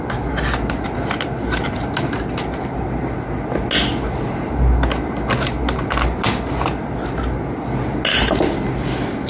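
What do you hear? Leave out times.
Scattered small clicks and taps of screws and a screwdriver being handled on a laptop's CPU heatsink and chassis.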